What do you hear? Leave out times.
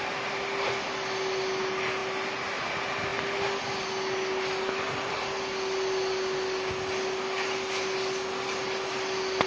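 Canister vacuum cleaner running steadily, drawing its hose nozzle over shampooed sofa upholstery, with a constant whine over the rush of air.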